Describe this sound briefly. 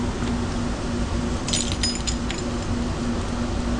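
Light metallic clinks of expansion-valve parts knocking together in the hands: a few single clinks.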